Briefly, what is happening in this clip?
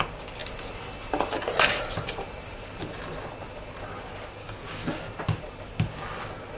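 Paper and card being handled on a wooden table: light clicks and brief rustles as a card page is moved and pressed flat by hand.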